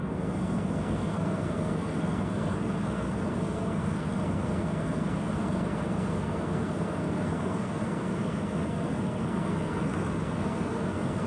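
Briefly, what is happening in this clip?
Steady drone of a vehicle driving along: engine hum and road noise heard from inside the cab, unchanging throughout.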